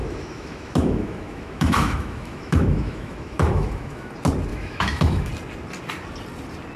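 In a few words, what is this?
pickaxe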